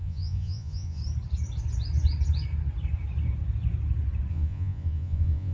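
Nestling birds chirping: a quick run of about ten short, high chirps, then fainter, lower chirps that trail off. A steady low rumble runs underneath.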